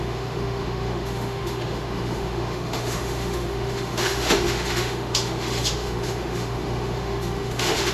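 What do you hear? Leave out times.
Someone eating fast food: scattered short rustles and clicks from handling a paper fry carton, over a steady low hum.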